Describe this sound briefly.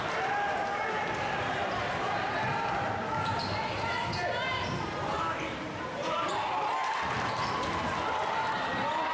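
Live game sound from a basketball game on a hardwood gym floor: the ball bouncing, sneakers squeaking in short sliding chirps, and a steady murmur of crowd and player voices.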